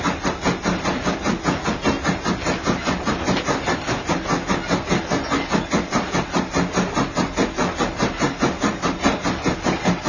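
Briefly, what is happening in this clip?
Train running: a fast, even pulsing rhythm that starts abruptly and holds steady.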